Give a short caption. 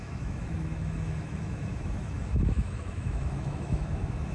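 Low steady rumble of distant engines.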